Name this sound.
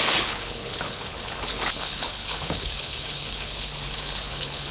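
sizzle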